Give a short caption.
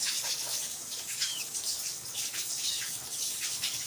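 Rain falling steadily: a dense hiss of many separate drops and splashes.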